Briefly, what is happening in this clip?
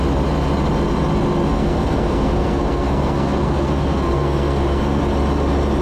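Single-engine light aircraft's piston engine and propeller heard from inside the cockpit during the takeoff run.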